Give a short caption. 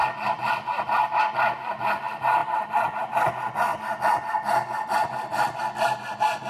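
Coping saw cutting a curve in a thin wooden board.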